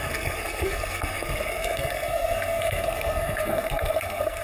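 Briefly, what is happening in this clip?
Muffled underwater sound picked up through a GoPro housing: a steady hum, most likely a boat engine carrying through the water.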